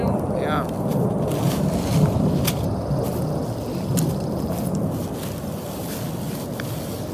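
Wind rumbling on the microphone, with plastic bags rustling and a few sharp crinkles as they are handled.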